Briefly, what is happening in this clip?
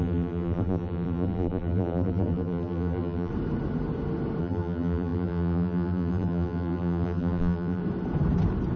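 Jet airliner cabin noise as the aircraft rolls along the runway after landing: a steady rumble from the wing-mounted turbofan engine.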